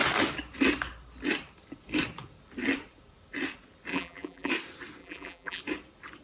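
A person chewing a mouthful of ridged potato chips, crunching in a steady rhythm of a little over one chew a second, loudest in the first second and fainter after.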